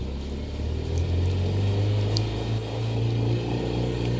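Two-cylinder car engine being revved with the accelerator: the pitch rises at the start, steps up again about a second in, then holds at higher revs.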